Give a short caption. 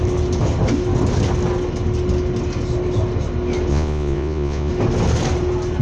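Moving passenger train heard from inside the carriage: a steady rumble of the running gear with a constant hum, and irregular clicks and knocks from the wheels on the track.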